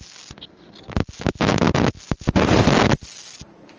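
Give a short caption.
Scratching and rubbing close against a clip-on microphone.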